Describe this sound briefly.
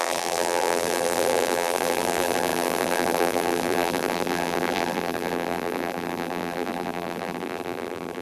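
A Class 60 diesel locomotive passing with a long train of covered hopper wagons while a Class 47 diesel passes the other way on the adjacent track, wheels clicking rapidly over the rails.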